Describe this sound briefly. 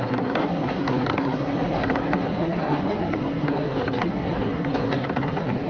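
Interior of a KiHa 31 diesel railcar under way: the underfloor diesel engine running with a steady drone, mixed with the rumble of wheels on rail and occasional light clicks from the track.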